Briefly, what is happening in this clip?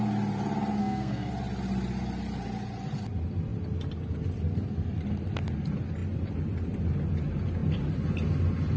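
Car engine running and pulling away at low speed, heard from inside the cabin, its pitch rising and falling.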